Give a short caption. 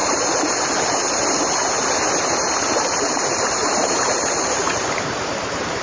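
Steady rushing water noise.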